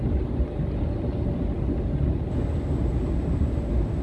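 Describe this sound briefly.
Kone escalator running steadily, a continuous low mechanical rumble heard from on the moving steps as it carries the rider up.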